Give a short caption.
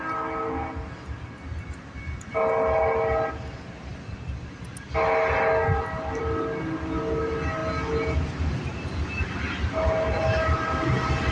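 Horn of Union Pacific EMD SD70AH-T4 locomotive 3079 sounding four blasts as the train approaches: long, short, long, long.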